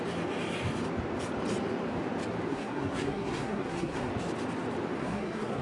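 Folded paper towel rubbing and dabbing over a varnished wooden carving, wiping off the excess varnish: a quiet, steady scratchy rubbing with small ticks, over a faint low hum.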